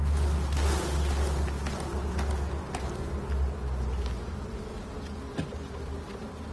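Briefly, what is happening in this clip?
Honeybees buzzing steadily around an open hive as a frame of honey is lifted out.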